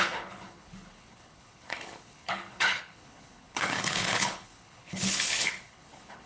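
A deck of playing cards being riffle-shuffled on a wooden tabletop: a string of short fluttering riffles and snaps of the cards, the two longest riffles a little over halfway through.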